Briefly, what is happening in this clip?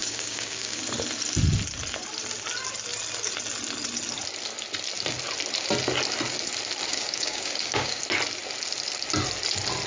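Burger patties sizzling in hot oil in a frying pan, a steady high hiss.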